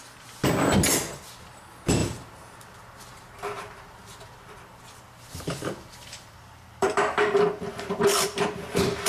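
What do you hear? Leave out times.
Ratchet wrench with a 1.5-inch element socket clicking in several bursts of rapid clicks, with a ringing metallic note, as the lower heating element of an electric water heater is unscrewed. A few single metal knocks fall between the bursts.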